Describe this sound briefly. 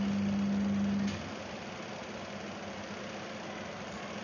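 Realme TechLife 7.0 kg semi-automatic washing machine on its wash cycle.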